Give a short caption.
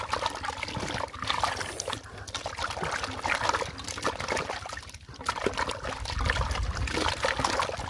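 Hands washing peeled papaya pieces in a metal pot of water.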